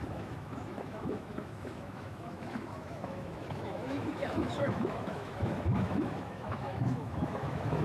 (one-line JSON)
{"title": "Boys tombstoning off Portland Bill", "date": "2010-09-21 11:41:00", "latitude": "50.52", "longitude": "-2.45", "timezone": "Europe/Berlin"}